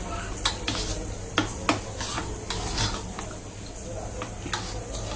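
A spoon stirring thick yogurt with chopped tomato, onion and green chilli in a steel bowl: a wet, squelchy mixing sound with irregular light clicks of the spoon against the bowl.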